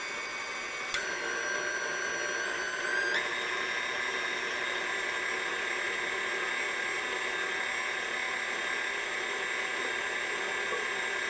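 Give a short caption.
A few sharp knocks.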